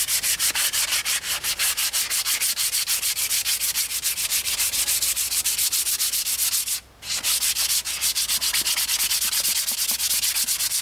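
100-grit sandpaper rubbed by hand along a hardwood axe handle in fast, even back-and-forth strokes, with one short pause about seven seconds in.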